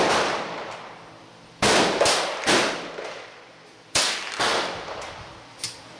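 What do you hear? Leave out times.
Rifle shots at an indoor shooting range, about forty in all. They come singly and in quick runs of two to four, and each rings off the range walls.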